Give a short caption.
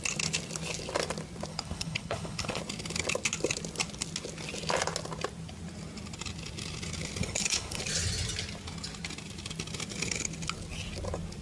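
Utility knife blade scraping and carving into a crumbly bar of soap.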